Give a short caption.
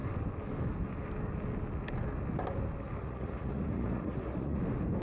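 Wind rushing over the microphone of a camera mounted on a moving mountain bike, a steady low rumble.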